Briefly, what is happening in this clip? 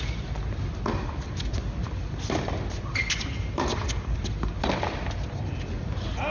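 Tennis rally on a hard court.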